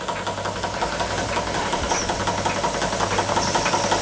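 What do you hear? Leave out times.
Jensen Model 70 electrically heated model steam engine running steadily under full steam pressure, its quick, even beat slowly getting louder.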